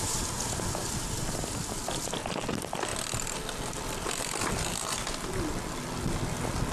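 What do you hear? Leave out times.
Road bike riding on a wet road in the rain: a steady hiss of tyres and spray, with the freewheel ratcheting while coasting. A few sharp knocks from the bike break through.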